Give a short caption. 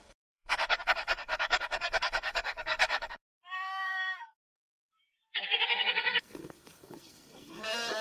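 Goats bleating.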